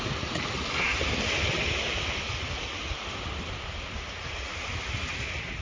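Small waves washing onto a sand beach: a hiss of surf that swells about a second in and eases off near the end. Wind buffets the microphone with a low rumble throughout.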